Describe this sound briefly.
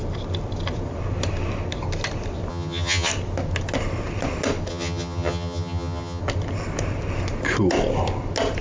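Small hand screwdriver driving a tiny screw into a plastic model-kit part, with irregular light clicks and taps as the part and tool are handled.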